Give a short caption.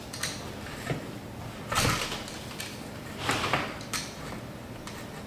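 Spline roller pressing the spline and pet-resistant screen into the groove of a screen door frame: irregular rolling and scraping strokes with occasional sharp clicks and knocks.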